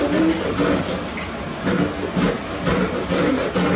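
An orange being zested on a handheld flat grater: repeated short rasping strokes of the peel across the metal blade.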